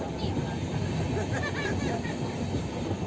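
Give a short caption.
Steady low running noise of a moving train, heard from inside the carriage, with people talking faintly in the background.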